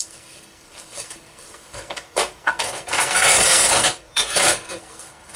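Kitchen handling sounds: a few light taps and clinks, then a loud crinkling rustle lasting about a second from a plastic spice packet being handled and set down, with a shorter rustle right after.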